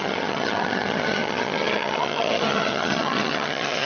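A motor vehicle's engine and road noise growing steadily louder as it approaches, with people talking faintly in the background.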